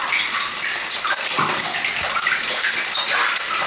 Andenne, Belgique - Underground mine
Short soundscape of an underground mine. Rain into the tunnel and reverb.
Andenne, Belgium, 25 December 2018, 16:00